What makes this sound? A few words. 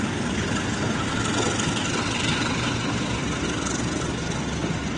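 train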